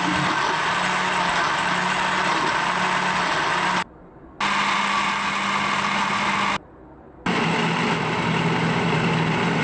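Electric countertop blender running at a steady speed, its motor humming under a dense whirring, as it purées chillies, shallots, garlic and oil into a smooth spice paste. The sound cuts out abruptly twice for about half a second.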